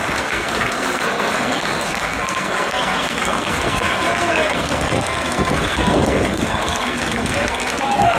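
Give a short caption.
Football crowd in a stand applauding, many hands clapping with voices mixed in, a steady dense wash of sound.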